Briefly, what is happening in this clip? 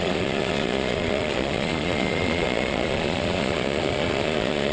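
Ford 2.0-litre four-cylinder engine of a March 83S Sports 2000 race car at race pace, heard from the open cockpit over heavy wind noise.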